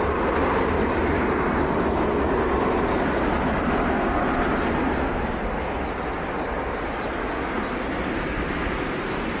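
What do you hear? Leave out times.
Airbus A330-300's twin jet engines at takeoff thrust as the airliner rolls away down the runway.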